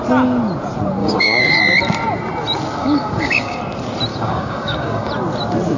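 A referee's whistle: one short, steady blast about a second in, stopping play after a tackle, over players' shouts and voices.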